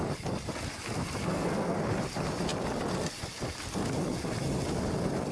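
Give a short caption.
Mountain bike running fast down a dirt trail: a steady rush of wind over the camera microphone and tyre noise on dirt and leaves, broken by frequent knocks and rattles as the bike hits bumps.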